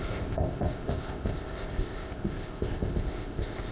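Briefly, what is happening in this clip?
Dry-erase marker writing on a whiteboard: a run of short taps and scratchy strokes as letters are written.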